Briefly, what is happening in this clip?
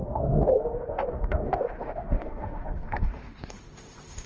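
Muffled underwater sound from a camera held below the surface: water gurgling and rushing past, with scattered knocks.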